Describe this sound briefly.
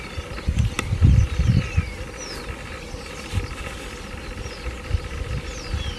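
A flock of starlings in flight calling overhead: scattered thin, falling whistles and chatter.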